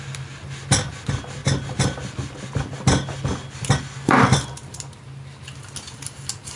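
Kitchen knife pressing and working down through a bar of hazelnut milk chocolate on foil over a plastic cutting board: a string of small clicks and crackles, then one loud sharp snap about four seconds in as the blade breaks through.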